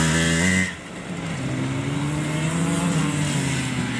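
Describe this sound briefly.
Classic enduro motorcycles running on an off-road course, their engine notes rising and falling with throttle and gear changes.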